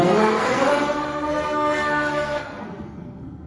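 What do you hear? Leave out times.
Supercar engine.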